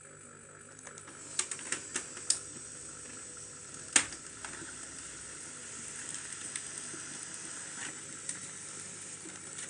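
HP LaserJet Pro M102a laser printer printing a test page with its newly fitted drum unit. Several clicks come around one and a half to two and a half seconds in and a sharper one a little later, then steady mechanical running as the sheet feeds through and comes out.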